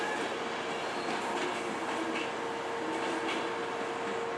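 Chiltern Railways locomotive-hauled passenger coaches and driving van trailer running past on the rails, the wheels clicking over the rail joints now and then.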